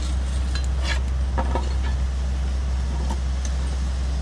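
Engine of heavy construction machinery running steadily with a deep, even drone, with a few faint knocks about a second in.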